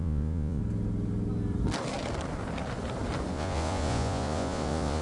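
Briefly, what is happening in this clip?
Turbocharged LS V8 of a 1969 Camaro cruising, heard inside the cabin as a steady engine drone.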